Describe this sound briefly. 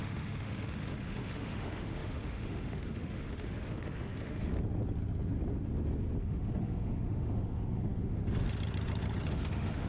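Harley-Davidson cruiser motorcycle under way: the engine runs with a steady rush of wind noise.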